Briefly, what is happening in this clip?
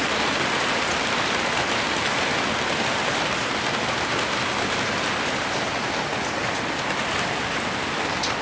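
Steady rain falling, an even hiss with a few louder drips ticking now and then.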